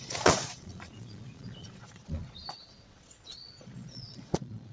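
A loud rustle about half a second in from the woven plastic garden bag of dry hydrangea flower heads, then a dull thump a little after two seconds. A few short high bird chirps follow, and near the end come two sharp clicks of secateurs snipping stems.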